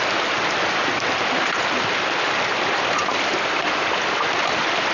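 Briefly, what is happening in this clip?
Wood campfire crackling, with scattered sharp pops over a steady hiss.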